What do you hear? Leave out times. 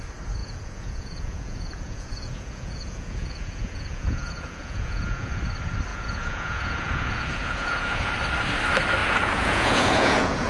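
Freight train's cars rolling around a curve with a steady low rumble.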